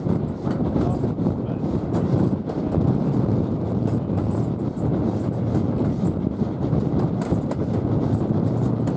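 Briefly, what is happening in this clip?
Steam-hauled passenger train hauled by LMS tank locomotive no. 41312, heard at speed from an open carriage window: a steady running rumble of the wheels on the track with irregular clickety-clack.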